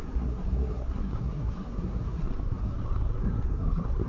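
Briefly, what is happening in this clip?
Steady low rumble of road and engine noise heard inside the cabin of a Volkswagen Polo Sedan driving at an even pace.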